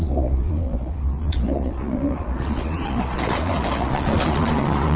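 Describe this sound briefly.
Racing pigeon giving low repeated coos while held in the hand.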